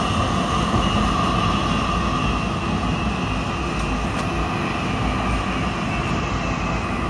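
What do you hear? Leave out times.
Tram running, heard from inside the car: a steady low rumble of the wheels and running gear with a steady high whine over it.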